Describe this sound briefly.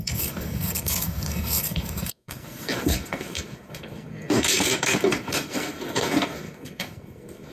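A knife peeling a raw potato by hand: many small scraping cuts and clicks as the blade strips the skin.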